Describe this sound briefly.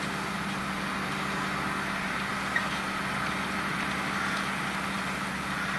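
Valtra T174 tractor's six-cylinder diesel engine running steadily under load, at a constant pitch, while pulling a five-furrow reversible plough through the soil.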